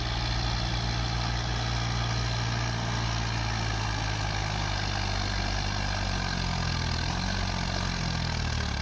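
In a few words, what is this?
tractor engine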